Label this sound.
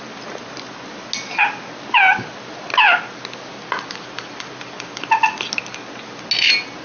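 parrot chick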